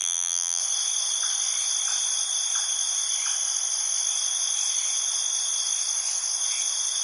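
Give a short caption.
Night chorus of crickets: several high-pitched trills running steadily and layered together.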